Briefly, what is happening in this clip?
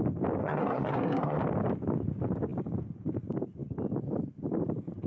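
Wind buffeting the microphone in a loud, swelling rumble, with irregular crunching clicks on top.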